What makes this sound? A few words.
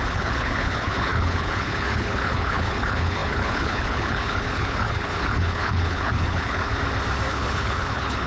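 truck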